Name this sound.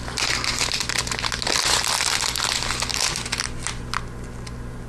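plastic bag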